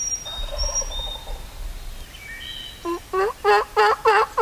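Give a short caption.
Wild turkey calls in woodland with songbirds singing.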